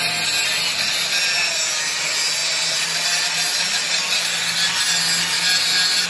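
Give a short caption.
Large handheld angle grinder with an abrasive disc cutting into thick steel: a continuous grinding noise over the motor's whine.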